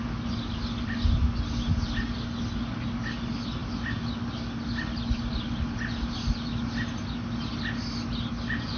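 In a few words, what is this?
birds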